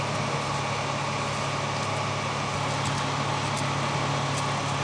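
Steady low drone of idling fire-truck diesel engines, running without a change.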